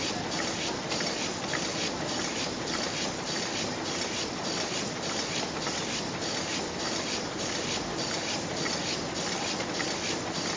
Williams Press, Maidenhead, Windsor and Maidenhead, UK - The sound of my book covers being printed
This is a longer recording of the Heidelberg Speedmaster printing 2,000 covers for my book, The KNITSONIK Stranded Colourwork Sourcebook.